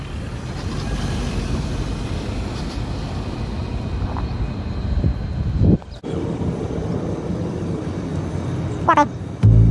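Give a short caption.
Street traffic: the engines and tyres of cars passing and idling close by on a city street.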